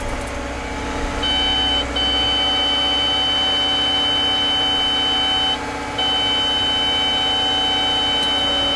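Cat 315 excavator's grade-control audio alert sounding in the cab: a steady high beep tone starting about one and a half seconds in and breaking off briefly three times, the signal that the bucket is at the set target depth. The excavator's engine runs steadily underneath.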